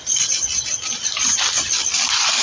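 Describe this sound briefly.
Panga (machete) cutting into the base of sisal leaves, with rustling and crackling of the stiff leaves and dry grass around it.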